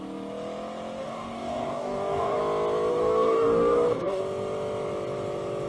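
Aprilia Tuono V4 engine through an aftermarket GPR exhaust, accelerating with its pitch climbing steadily for about four seconds, then dropping back sharply and holding a steady note for the rest.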